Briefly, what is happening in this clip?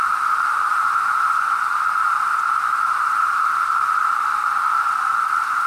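Chorus of periodical cicadas: many insects calling together as one steady, unbroken drone.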